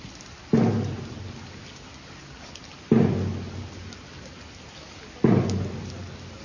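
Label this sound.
taiko drum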